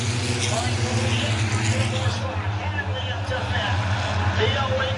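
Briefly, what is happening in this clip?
A pack of short-track stock cars racing together, their engines a steady combined drone, with an announcer's voice over the public-address system.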